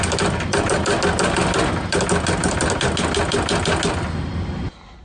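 Rapid tapping on a furnace control board, several taps a second, to jar loose the inducer relay that is suspected of being stuck closed, with the steady hum of the running inducer motor underneath. The tapping stops a little over three and a half seconds in, and a single click comes near the end.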